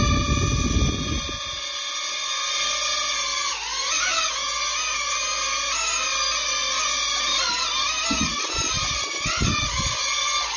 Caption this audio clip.
Sound effects > Objects / House appliances
A drone starting, flying around and stopping. A bit of fuzzy wind noise.